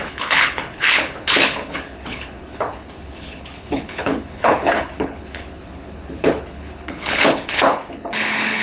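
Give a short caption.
Several sharp knocks of a knife cutting celery on a plastic cutting board.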